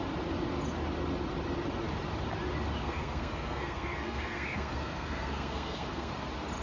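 Steady outdoor background noise with a low rumble, and a few faint bird chirps about two and a half to four and a half seconds in.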